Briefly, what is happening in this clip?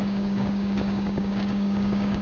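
Outboard motor of a G3 Sportsman 1810 aluminum bass boat running at wide-open throttle near its 48.5 mph top speed. A steady high engine note creeps slightly higher in pitch, over wind and water noise.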